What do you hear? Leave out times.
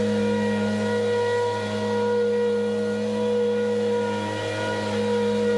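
Zero-turn riding mower running steadily with its blades engaged, mulching leaves into the lawn; its hiss swells and fades as it moves nearer and farther, over a steady hum.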